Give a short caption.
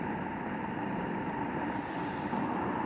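Gauge 1 live-steam model of an Adams Radial tank locomotive running: a steady hissing rush with a steady high tone through it, changing abruptly a few times at edits.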